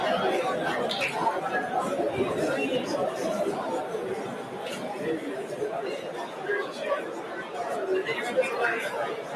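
Audience chatter: many overlapping voices talking at once with no single voice standing out, easing off a little in the second half.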